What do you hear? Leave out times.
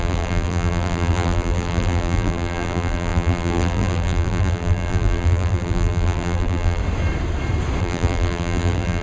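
Autorack freight cars rolling past close by: a steady heavy rumble and clatter of steel wheels on rail.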